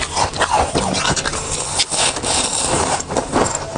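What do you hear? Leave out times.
Metal spoon scraping up flavoured freezer frost from a tray, and the frost crunching as it is bitten, in a dense run of short crackles and scrapes.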